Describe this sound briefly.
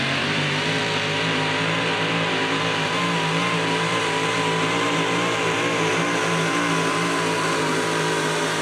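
Supercharged engine of a super modified 4WD pulling truck running flat out under load as it drags the pulling sled, its pitch wavering as the revs rise and fall.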